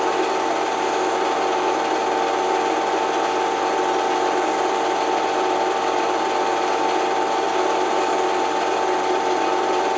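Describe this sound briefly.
Film projector running: a steady mechanical whir with a constant hum over even hiss, unchanging throughout.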